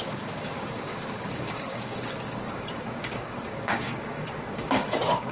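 Mostly near silence with a faint trickle of coconut milk being poured into a stainless steel pan. About three and a half and four and a half seconds in come two light knocks from the wooden spoon stirring in the pan.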